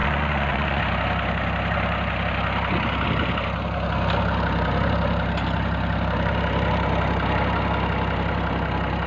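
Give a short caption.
Engine of a homemade backhoe idling steadily, heard up close in the engine bay.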